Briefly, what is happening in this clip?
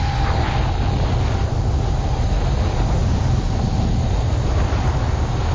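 Small four-stroke engine of a motorized beach cruiser running steadily at cruising speed during its break-in, under heavy wind buffeting on the microphone.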